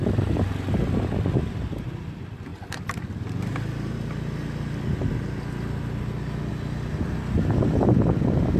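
Motorcycle engine running at a steady speed while riding, with wind buffeting the microphone at the start and again near the end.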